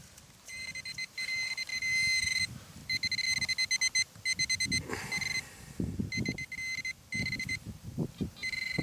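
Garrett handheld pinpointer sounding its high, steady alert tone in repeated bursts of about a second as it is probed through loose soil: it is picking up a metal target. Low scraping of soil and gloves against the probe comes in under the tone from about halfway through.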